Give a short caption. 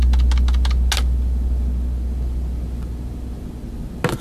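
Scattered key clicks from typing on a laptop keyboard.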